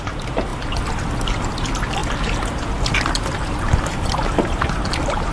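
Beer mixture of malt, sugar and water being stirred by hand with a plastic spoon in a plastic tub: steady swishing and sloshing of liquid, with scattered light clicks.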